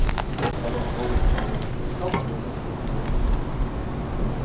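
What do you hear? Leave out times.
Corn dog shop kitchen noise.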